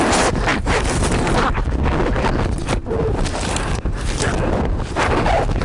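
Very loud, heavily distorted noise with a heavy bass rumble, held near full volume throughout.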